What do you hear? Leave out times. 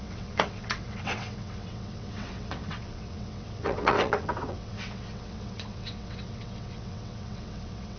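Scattered small clicks, knocks and rubbing as hands handle and fit an RC monster truck's wheel and tyre on a workbench.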